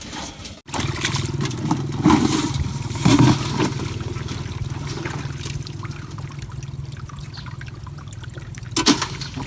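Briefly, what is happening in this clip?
Shallow muddy ditch water trickling and sloshing, with a few short knocks and splashes.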